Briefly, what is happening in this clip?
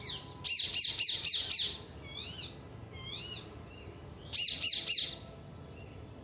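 Parakeet calling: a quick run of about six shrill, repeated screeches.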